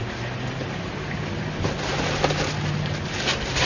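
Plastic bags of LEGO pieces crinkling and rustling as they are pulled from an opened cardboard set box, the crackle getting louder and busier from about halfway through.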